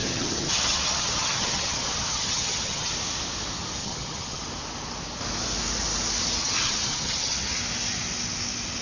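Steady rushing outdoor background noise with no clear single event, with a faint low steady hum coming in about five seconds in.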